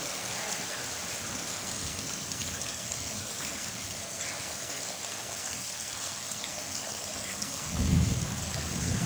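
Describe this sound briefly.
Heavy rain pouring steadily onto the yard and pooling water.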